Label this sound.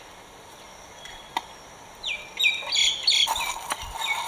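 cooking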